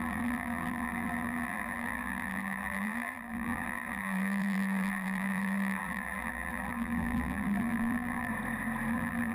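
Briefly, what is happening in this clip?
Mini jet boat's engine running under way, its note repeatedly rising and falling as the revs change, with a steady rushing hiss beneath.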